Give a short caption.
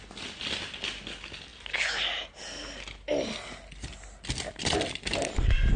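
Rustling and handling noise of a hand-held phone moving over cloth and plastic toy blocks.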